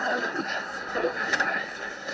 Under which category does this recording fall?
Sound effects > Vehicles